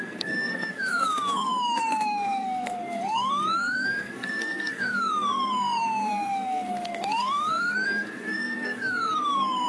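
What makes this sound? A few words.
ambulance siren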